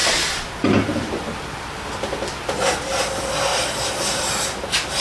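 Cast-iron Siegley No. 5 jack plane knocked down onto the edge of a board about half a second in, then starting to plane the edge, its freshly reset iron cutting with a rasping scrape.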